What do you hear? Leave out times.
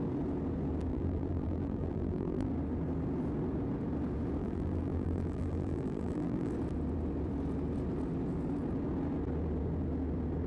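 Airliner cabin noise from a window seat: the steady, loud roar of the jet engines and airflow, with a low hum underneath, as the plane descends on approach to land.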